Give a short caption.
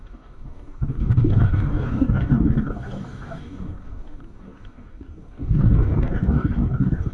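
A scuba diver breathing through a regulator underwater.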